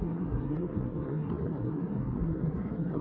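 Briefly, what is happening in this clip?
Airliner cabin noise in flight: a loud, steady rumble of engines and rushing air, with a steady low hum underneath.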